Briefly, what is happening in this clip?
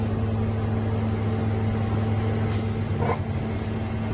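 Slipform concrete curb machine running as it extrudes curb: a steady diesel-machinery drone with a constant hum.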